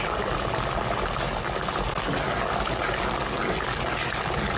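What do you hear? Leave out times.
Creamy carbonara sauce simmering in a pot, bubbling and popping steadily.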